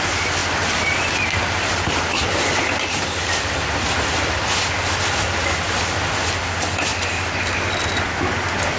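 Scattered light metal clicks and clinks as a hex driver works a bolt on a steel motorcycle luggage-rack bracket and the rack tube is handled, with one sharper clink about eight and a half seconds in and a few more near the end.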